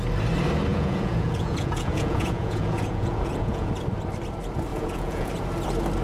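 Lifted Chevy truck's engine running as it is driven slowly across a grassy field, its pitch rising a little about half a second in, with many sharp clicks and rattles on top.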